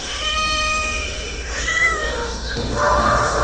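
Domestic cat meowing twice, a long drawn-out meow that falls in pitch at the end, then a shorter one. A rough noise follows about two and a half seconds in.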